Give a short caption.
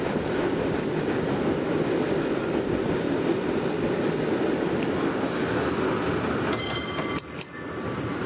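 San Francisco cable car running along its tracks with a steady rumble.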